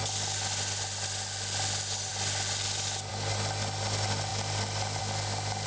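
Belt grinder motor running with a steady hum while a steel knife blade, cut from a reciprocating saw blade, is ground against the belt: a hissing grind that stops about three seconds in, leaving the grinder running on its own.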